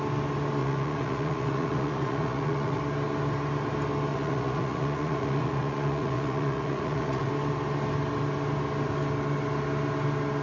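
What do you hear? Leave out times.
Boat's outboard engine running at a steady speed, an even hum with a strong low tone and no change in pitch.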